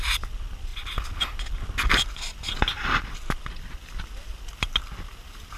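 Footsteps crunching on dry fallen leaves and brushing through dry reeds along a trail: irregular crunches, snaps and rustles, with a steady low rumble underneath.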